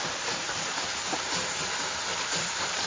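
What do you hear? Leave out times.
Ty2-class steam locomotive moving slowly past close by, with a steady hiss of steam over the running noise.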